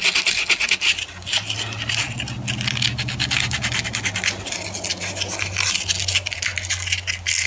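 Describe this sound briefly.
Hand-scraping and rubbing on a carved cherub relief: a steady run of small scratchy strokes as the finishing details are worked by hand.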